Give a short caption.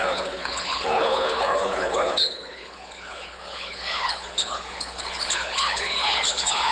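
Spectators' voices filling a gymnasium, with a basketball bouncing on the hardwood floor during play.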